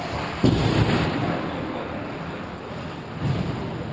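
A sudden heavy thud with a low rumble dying away about half a second in, and a lighter thump near the end, from hockey play on the ice (a hit or puck against the rink boards). Behind it the steady hollow noise of the rink during play.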